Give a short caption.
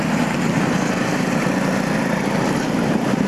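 Several quarter midget race cars' small engines running together at a steady racing pace, a constant engine drone over a noisy, hissing background.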